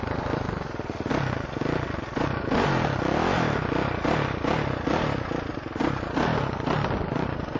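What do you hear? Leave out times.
KTM 450 four-stroke dirt bike engine under riding load, revs rising and falling as it is ridden and shifted along a dirt trail, with many short knocks and rattles throughout.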